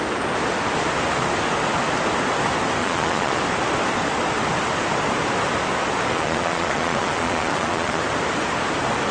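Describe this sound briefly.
Steady rushing of flowing water, an even, unbroken noise.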